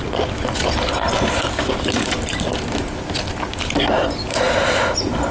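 A man eating with his hands: chewing and wet mouth smacks mixed with sharp clicks as his fingers pick apart fried fish and rice on a banana leaf. The loudest click comes a little after three and a half seconds in.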